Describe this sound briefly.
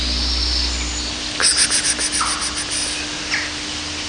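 Outdoor street ambience.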